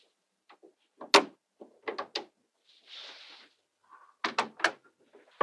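Small neodymium magnetic balls clicking together as pieces are set down and joined: a loud single click, then short clusters of sharp clicks, with a brief soft rustle in the middle.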